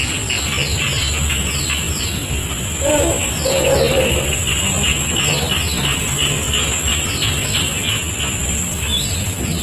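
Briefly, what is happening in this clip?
Small birds chirping in short, quickly falling notes that come in little runs, over a steady high-pitched insect drone.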